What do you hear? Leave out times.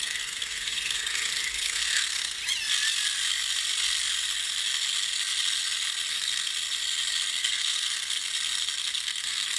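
Small geared hand-crank generator being cranked, its gear train whirring and rattling continuously, with a whine that wavers in pitch as the cranking speed changes.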